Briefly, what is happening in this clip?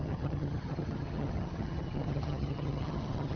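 Heavy wind buffeting on a helmet-mounted action camera's built-in microphone while riding a BMW R18, whose 1,800 cc boxer twin runs underneath.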